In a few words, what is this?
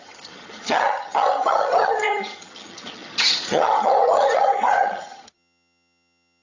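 dog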